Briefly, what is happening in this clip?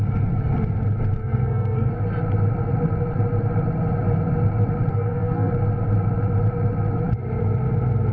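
Juiced RipCurrent S electric bike's hub motor humming steadily while riding, its sound carried straight into the camera through a rigid aluminum mount with no isolation.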